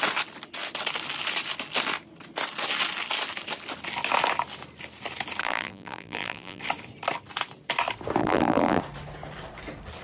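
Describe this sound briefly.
Plastic candy packets and wrappers crinkling and rustling in irregular bursts as candy is handled and dropped into paper gift bags.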